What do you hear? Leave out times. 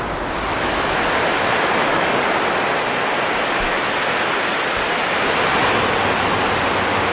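Ocean surf washing on the beach.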